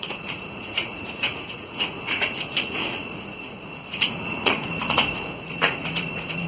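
Light, irregular clicks and taps of cats' claws and paws on a tile floor and foam mat as they chase yarn, a few a second and bunching up near the middle. A faint steady high-pitched whine lies underneath.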